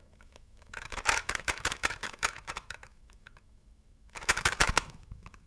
Sound effects > Objects / House appliances
Boneco de plástico articulado - articulated plastic doll
A plastic soldier doll recorded in a professional studio. Shaken, twisted.
toy, childs-toy, plastic